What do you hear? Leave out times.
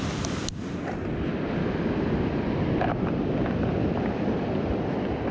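Steady wash of surf breaking on a pebble beach, mixed with wind buffeting the microphone, with a few light clicks of handling.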